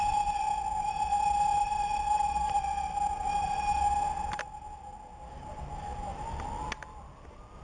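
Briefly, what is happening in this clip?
A siren wailing, slowly rising and falling in pitch.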